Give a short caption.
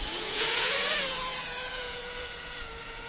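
Motors and propellers of an HGLRC Sector 5 v2 6S FPV racing quadcopter whining as it spins up at takeoff.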